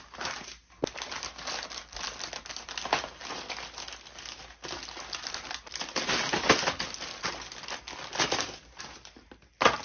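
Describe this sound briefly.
Plastic treat packaging crinkling and rustling as it is handled and opened by hand, in irregular crackles with a few sharper snaps.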